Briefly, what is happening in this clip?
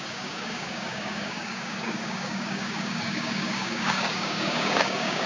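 Steady outdoor background noise with a low hum, slowly growing louder.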